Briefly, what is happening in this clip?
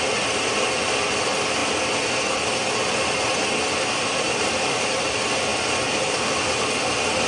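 Small metal lathe running steadily with its gear drive humming.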